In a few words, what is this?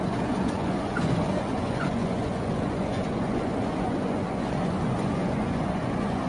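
stone saw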